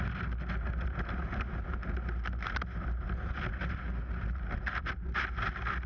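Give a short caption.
Whitewater kayak racing down a steep concrete drainage chute: a loud, steady rush of shallow water and hull sliding on concrete, with heavy wind buffeting on the bow-mounted camera's microphone.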